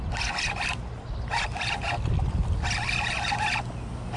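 Spinning fishing reel being cranked in short bursts of a few turns, a whirring retrieve that starts and stops about six times, over a steady low rumble.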